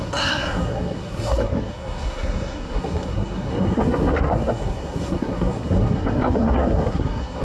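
Strong wind buffeting the microphone, a low uneven noise that swells and drops with the gusts.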